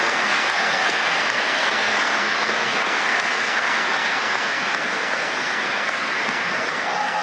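Large audience applauding, a dense and steady clapping that eases a little near the end.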